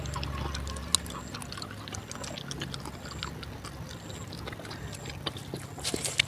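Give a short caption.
Eating sounds: chewing, and fingers picking through cooked fish and lettuce on a banana leaf, heard as a scatter of small wet clicks and smacks.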